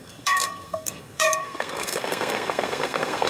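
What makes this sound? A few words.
spoon on pot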